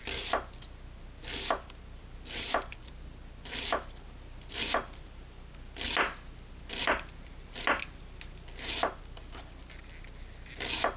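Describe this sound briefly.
Chef's knife slicing an onion half thinly on a plastic cutting board.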